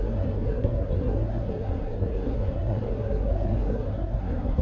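Steady riding noise from a BMW GS Adventure motorcycle cruising at about 50 mph: wind rush over the microphone mixed with engine and road noise, with no change in pace.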